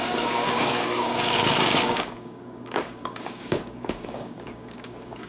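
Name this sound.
hand mixer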